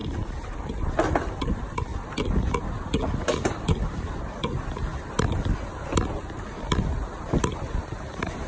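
Electric bicycle ridden over stone paving slabs: a steady low rumble of wind and tyre noise, with sharp irregular knocks and rattles from the bike, about one or two a second.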